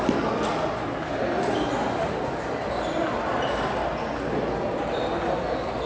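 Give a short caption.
Celluloid-type table tennis balls clicking off paddles and tables in irregular rallies, the sharp ticks ringing out over a steady murmur of voices in a large hall.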